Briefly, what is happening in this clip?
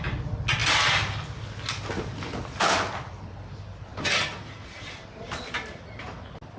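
Irregular knocks, clicks and scrapes of hard objects being handled.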